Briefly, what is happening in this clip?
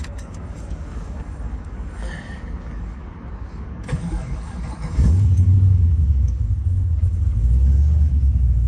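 A few clicks and handling noises.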